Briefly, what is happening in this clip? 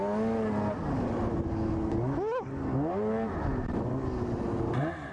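Arctic Cat snowmobile's two-stroke engine revving up and down again and again as the rider works the throttle through deep snow.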